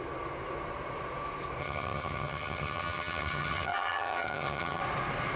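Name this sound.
freight train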